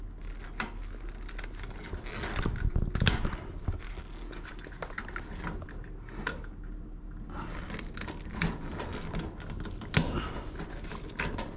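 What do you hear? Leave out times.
Small clicks, rattles and scrapes of hand work on a plastic motion-sensor light switch with pliers as it is trimmed down to fit its metal box and cover.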